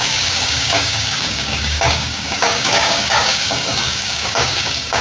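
Chopped onion, garlic and green chilli sizzling in hot oil in a kadhai, stirred with a spatula that scrapes and knocks against the pan every second or so.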